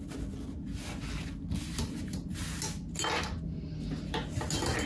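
Watercolour painting supplies handled on a desk: soft rustling, then one sharp clink about three seconds in and a few lighter taps near the end.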